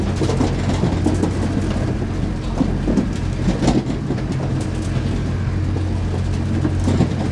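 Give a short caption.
Tractor-driven feeder wagon running: a steady low machine hum with constant irregular clattering and rattling from the mixing mechanism, as crimped maize grain pours in from a loader bucket onto the silage.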